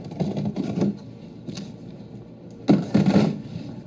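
Cardboard boxes and packaging being handled: two bursts of rustling and scraping, one near the start and a second about three seconds in.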